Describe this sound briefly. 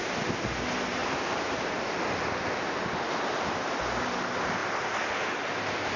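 Ocean surf: waves breaking and washing up the shore, a steady rushing of water.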